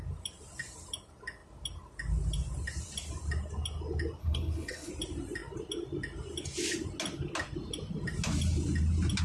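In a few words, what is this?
turn signal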